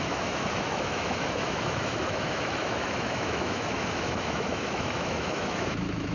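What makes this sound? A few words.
flood water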